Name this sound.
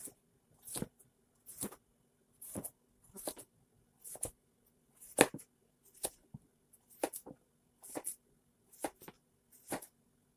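knife chopping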